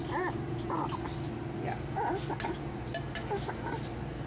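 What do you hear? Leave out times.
Metal spoon scraping and clinking against a slow cooker's crock and an enamel bowl as chocolate pudding cake is served out.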